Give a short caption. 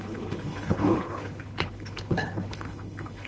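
Wooden spoon stirring and scraping a pan of thick, simmering ube halaya (mashed purple yam), with soft sticky plops and a few sharp clicks. The mixture is thickening toward done.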